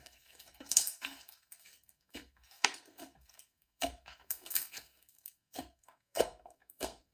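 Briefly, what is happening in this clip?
Slime being squished and mixed by hand, a run of irregular squishing and popping noises.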